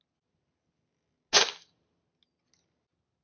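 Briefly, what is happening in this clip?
Benjamin Marauder pistol, a .22 pre-charged pneumatic air pistol, firing.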